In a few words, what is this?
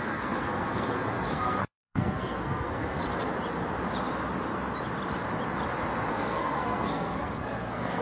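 birds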